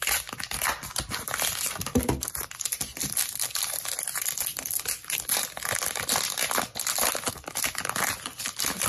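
Foil wrapper of a Pokémon trading card booster pack crinkling and tearing as it is pulled from its cardboard backing and torn open by hand, in dense irregular crackles.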